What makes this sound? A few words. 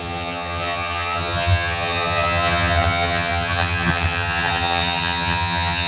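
go-kart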